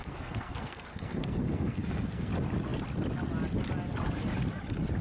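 Wind buffeting the microphone at the water's edge of a rocky shore, with gentle water washing over the stones. A few faint, distant voices come through briefly.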